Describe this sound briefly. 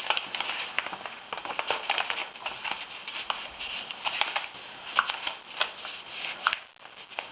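A sheet of white paper being folded by hand into a paper plane, rustling and crackling as it is creased and smoothed flat on a tabletop.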